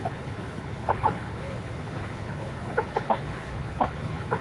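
Domestic hens clucking in short, scattered calls, about ten in all, the loudest coming about three and four seconds in.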